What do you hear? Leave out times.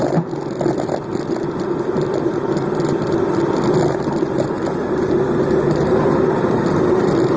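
Steady engine and road noise heard from inside the cab of a car driving slowly.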